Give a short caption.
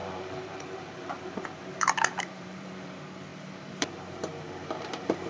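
Metal tweezers clinking against a glass jar and a small steel bowl.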